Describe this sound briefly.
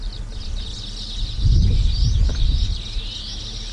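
Many small birds chirping continuously in a dense, overlapping chorus.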